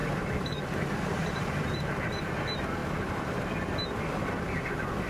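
Steady low rumble and wind noise of a vehicle with its engine running, heard from inside, with a few short, faint high chirps scattered through the first four seconds.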